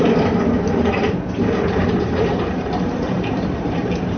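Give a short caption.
A person eating: chewing and mouth sounds with scattered soft clicks.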